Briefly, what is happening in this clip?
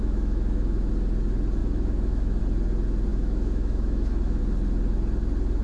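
Car engine idling steadily, a low hum heard from inside the cabin while the car stands still.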